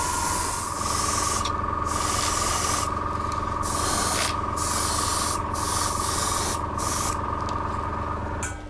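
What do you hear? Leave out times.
Airbrush spraying paint.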